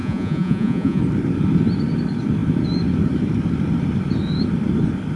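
Boeing 787-9 taxiing at low power: a steady low rumble from its jet engines, with a faint steady whine over it. A few short, faint high chirps come through about one and a half, two and a half and four and a half seconds in.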